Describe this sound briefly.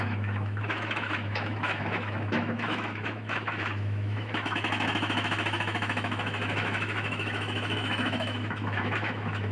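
A SANY hydraulic excavator working in broken rock: its diesel engine drones steadily while the steel bucket scrapes and digs through stone, with scattered knocks and clatter of rocks.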